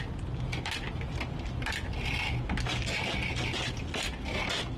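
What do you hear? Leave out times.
Manual caulking gun working along a window frame: irregular metallic clicks of its trigger and plunger rod, with short rasping bursts as the bead is laid. A low steady hum runs underneath.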